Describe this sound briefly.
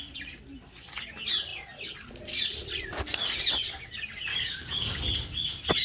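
A flock of budgerigars chattering and warbling without a break, a dense mass of small high chirps with the odd louder squawk.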